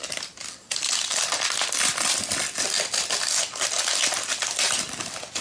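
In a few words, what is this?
card pack wrapper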